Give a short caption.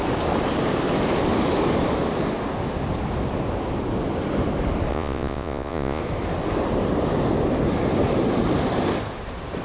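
Ocean surf washing up the beach at the water's edge, a loud rushing wash that swells and eases, with wind buffeting the microphone.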